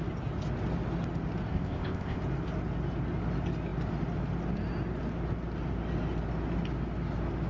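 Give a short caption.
Steady airliner cabin noise in flight.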